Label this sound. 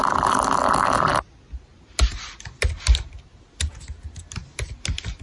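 keyboard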